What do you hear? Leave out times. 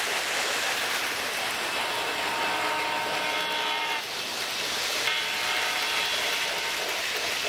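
O-scale model trains running on three-rail track, with a steady rolling rumble and clatter.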